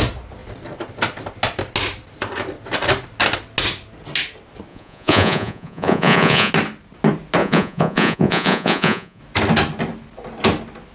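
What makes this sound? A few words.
plastic parts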